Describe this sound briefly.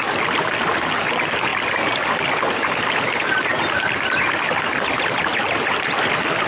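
Mountain stream flowing, a steady rush and trickle of water.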